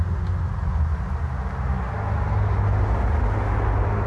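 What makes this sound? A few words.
traffic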